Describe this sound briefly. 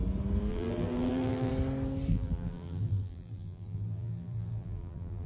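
Suzuki Jimny's engine pulling across sand.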